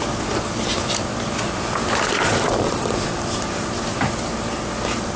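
Soft rustling of a storybook's paper pages being turned and smoothed by hand, with a few light taps; the rustle is loudest about two to two and a half seconds in.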